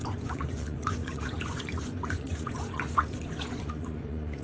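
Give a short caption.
A nail file drawn across toenails in short, irregular strokes, giving faint light scratches and ticks over a steady low hum.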